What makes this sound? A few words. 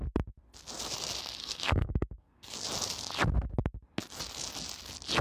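sand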